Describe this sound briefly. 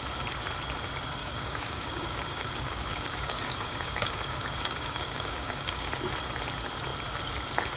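Batter-coated vegetable slices shallow-frying in hot oil in a pan: a steady sizzle with frequent small pops and crackles.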